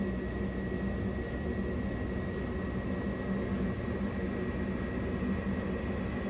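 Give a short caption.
Weil-McLain cast-iron steam boiler firing steadily on its power burner while making steam: an even burner-blower hum with a constant high whine.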